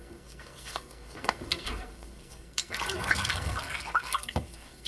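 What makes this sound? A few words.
water splashing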